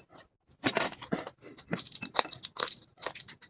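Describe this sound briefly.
Foil blister packs crinkling and popping as capsules are pushed out through the foil, with capsules clicking and tapping as they drop into a ceramic bowl.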